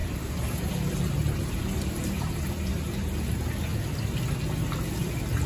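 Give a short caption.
Steady trickling and lapping of water, slowly growing a little louder.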